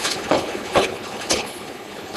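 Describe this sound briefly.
Meat cleaver chopping through a roast duck onto a thick wooden chopping block.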